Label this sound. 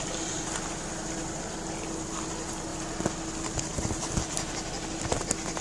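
dog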